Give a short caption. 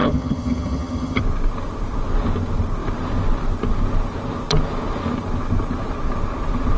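Mountain bike rolling along a dirt singletrack: steady tyre rumble and rattle from the bike.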